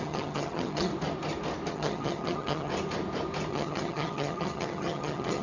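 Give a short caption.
CNY computerized embroidery machine stitching a design: a rapid, steady needle clatter with a faint motor whine that steps up and down in pitch a few times.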